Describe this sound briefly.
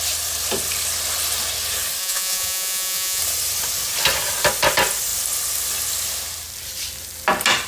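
Battered onion strings frying in hot canola oil.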